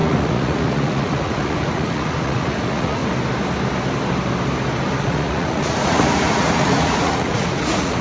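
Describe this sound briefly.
Honeycomb paperboard lamination line running: a steady machinery hum of motors and conveyor rollers. It swells now and then.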